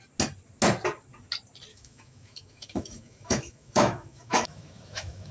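A large chopping knife striking a wooden chopping block in sharp, irregular knocks, cutting the tail tips off siput sedut freshwater snails. A quick run of chops comes about half a second in, then a pause, then another run around three and a half seconds in.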